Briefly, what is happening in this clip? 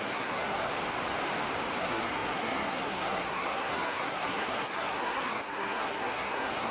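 Nevada Fall and the Merced River's whitewater below it: a loud, steady rush of falling and tumbling water.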